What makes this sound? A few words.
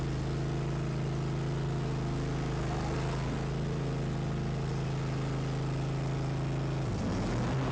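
lawn tractor engine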